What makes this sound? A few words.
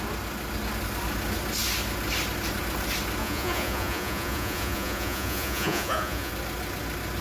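vehicle engine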